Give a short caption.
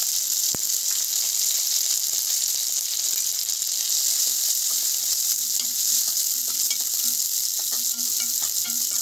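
Mustard seeds, fenugreek and dried red chillies crackling in hot oil in a nonstick kadai.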